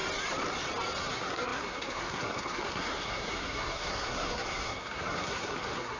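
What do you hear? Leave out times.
Sur-Ron electric dirt bike being ridden: the motor's whine slowly rising and falling with the throttle over a steady rush of wind and tyre noise.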